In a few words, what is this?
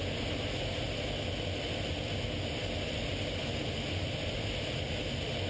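aircraft cockpit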